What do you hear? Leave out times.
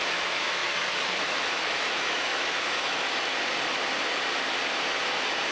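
High-wing microlight aircraft in steady cruise: its engine and propeller drone evenly under a heavy rush of airflow noise.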